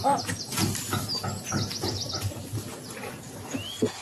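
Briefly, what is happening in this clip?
Farmyard sounds.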